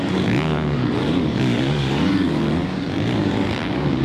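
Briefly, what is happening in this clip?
Several supercross dirt bikes running on the track at once, engines revving up and down without a break as the riders go through gears and throttle in and out.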